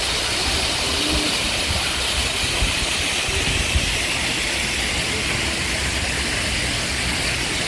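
Steady outdoor hiss with an unsteady low rumble of wind on the microphone, and a single faint tap about four seconds in.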